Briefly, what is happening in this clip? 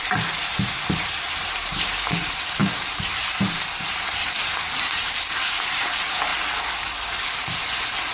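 Chopped onion sizzling steadily in hot olive oil in a frying pan as it sautés and softens. A wooden spoon stirs it, knocking and scraping against the pan now and then.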